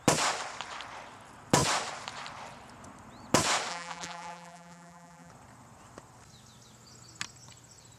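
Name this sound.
gunshot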